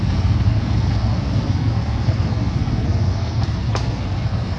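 Steady low outdoor rumble and hiss, with a few faint clicks about three and a half to four and a half seconds in.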